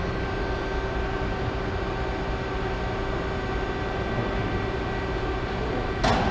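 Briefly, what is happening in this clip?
Steady hum with a few held tones from a Hoston CNC press brake's 14.75 hp hydraulic pump running at idle.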